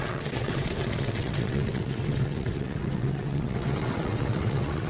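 Automatic tunnel car wash heard from inside the car's cabin: water spraying onto the car and cloth brush strips sweeping across the windshield, a steady rumbling wash.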